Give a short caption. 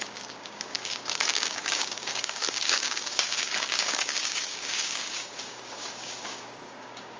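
Crinkling and tearing of thin plastic wrap being worked off a CD case, with a few sharp clicks of the case being handled.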